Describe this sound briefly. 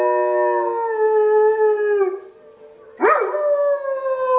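German shepherd howling: three long howls, each with a sharp start.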